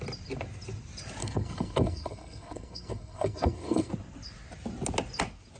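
Hard plastic dry box on a kayak being shut and handled, giving a string of plastic clicks and knocks. The loudest knock comes a little under two seconds in, with two more sharp clicks near the end.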